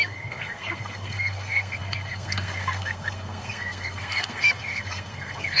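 A pen of young ducklings and goslings peeping, many short high calls overlapping in a continuous chatter, over a steady low hum.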